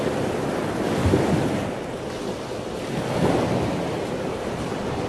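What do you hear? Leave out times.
Sea surf breaking on a shore.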